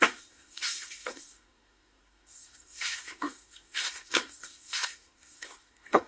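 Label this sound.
paper pages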